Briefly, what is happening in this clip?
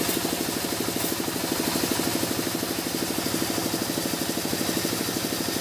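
Sawmill saw machine running steadily while cutting a mahogany plank fed through by hand, a continuous loud mix of motor hum and sawing noise.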